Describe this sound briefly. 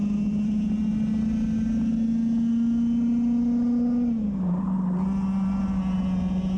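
Racing kart's engine heard onboard at speed, with rushing air noise.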